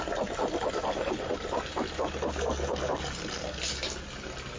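Filtered water running out of the homemade PVC filter's outlet pipe and splashing, with a quick run of gurgles that stops about three seconds in. A short hiss follows near the end.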